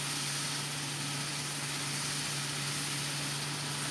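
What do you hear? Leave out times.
John Deere W550 combine harvester working as it cuts winter wheat: a loud, steady engine drone with a broad hiss over it.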